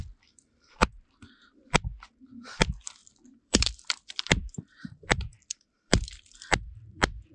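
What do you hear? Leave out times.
Hand hammer striking a large boulder of Zaria stone (rhodonite, garnet and jasper).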